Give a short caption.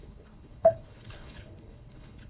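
Scattered clinks and knocks of cooking utensils at a wood-fire hearth: metal tongs, clay pot and steel tray.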